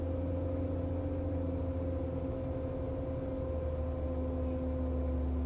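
A 2006 Orion VII transit bus's rear-mounted diesel engine idling, with a heavy low drone and a steady whine over it.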